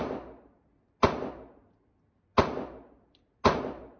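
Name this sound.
pistol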